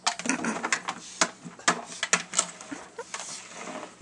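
A pug nosing about inside a clear plastic jar of cheese balls: irregular sharp clicks and rattles of the plastic jar and the cheese balls inside it.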